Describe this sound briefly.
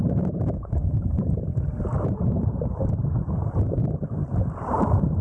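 Muffled, low rumbling water noise picked up by a camera underwater as it moves through the sea, with a few faint clicks.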